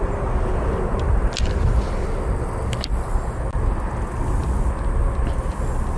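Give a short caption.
Wind buffeting the microphone, an uneven low rumble.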